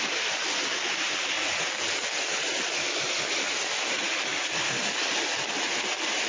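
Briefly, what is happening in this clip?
Rain falling on open water: a steady, even hiss that doesn't let up.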